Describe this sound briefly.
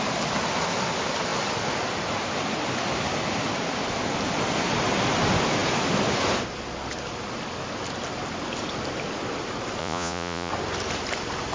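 Steady rushing of stream water over rocks, heard as a run of separate clips.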